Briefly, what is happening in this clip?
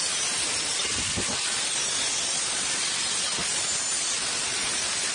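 Angle grinder with an abrasive cut-off disc cutting through square steel tube, giving a steady, high, hissing grind of disc on metal.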